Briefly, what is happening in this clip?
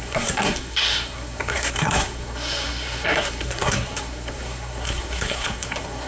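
Lineman's pliers gripping and twisting bare copper ground wires together.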